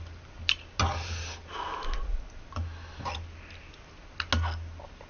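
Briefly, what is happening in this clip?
Metal spoon clicking and scraping against a bowl while eating.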